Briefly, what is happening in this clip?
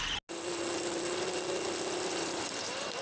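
Braided fishing line whirring off a spinning reel's spool during a long surf cast.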